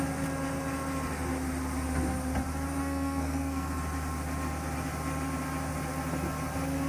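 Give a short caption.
Liebherr 734 crawler bulldozer's diesel engine running steadily, its note changing pitch a couple of times, while the machine is bogged down in mud.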